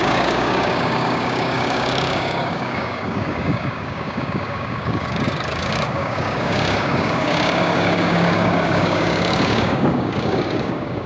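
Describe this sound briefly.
Sonalika DI 745 III tractor's three-cylinder diesel engine running under load as it pulls a tine cultivator through dry soil.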